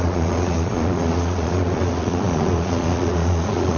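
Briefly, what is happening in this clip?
Iwata LPH-80 spray gun hissing steadily as it lays a medium coat of water-based metallic white at about 16 psi.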